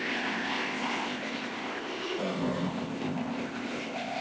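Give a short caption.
Several classic Mini racing cars' four-cylinder engines running hard through a corner, the engine notes rising and falling as they lift off and accelerate.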